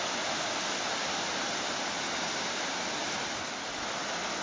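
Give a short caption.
Ocean surf breaking and washing over shoreline rocks.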